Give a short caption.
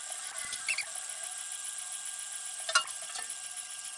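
1000 mW mini laser engraver running as it burns a design: a steady high-pitched whine with a few faint ticks.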